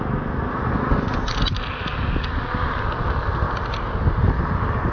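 Steady wind buffeting the microphone and road noise from an e-bike rolling along a street. A few light clicks or rattles come near the middle.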